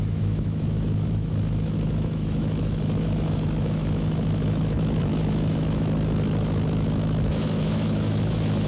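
Propeller plane's engine droning steadily in flight, heard through the hiss of an old film soundtrack.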